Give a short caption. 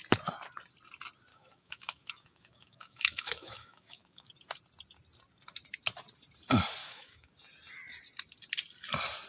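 Scattered crunching, clicking and rustling of mangrove twigs, roots and mud while a mud crab is dug out and grabbed by hand, with a few sharp knocks.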